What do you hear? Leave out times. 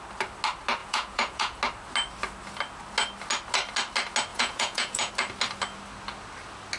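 Aprilia Caponord 1000 gearbox being turned over by hand, giving quick runs of sharp metallic clicks with short pauses between them. The owner takes this for a faulty gear-shift fork, perhaps broken off or with a snapped spring.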